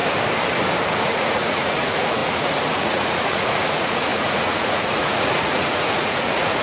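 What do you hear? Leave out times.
Muddy floodwater from heavy rain rushing over rocks in river rapids: a steady, loud roar of churning water.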